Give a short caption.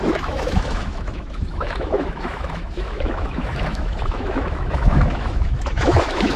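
Canoe paddle strokes in lake water: repeated, irregular splashes as the blade dips and pulls, over a steady low rumble.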